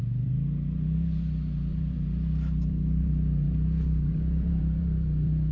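Side-by-side UTV engine running at low revs while the vehicle crawls over rough trail, its pitch rising a little about half a second in and then holding steady.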